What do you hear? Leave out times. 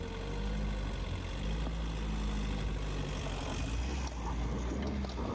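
Force Gurkha SUV's diesel engine running at low revs close by, deep and steady.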